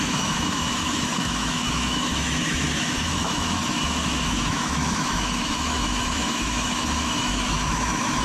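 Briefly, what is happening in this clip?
Food processor motor running steadily, blending flour, brown sugar and chilled butter cubes into a crumbly topping.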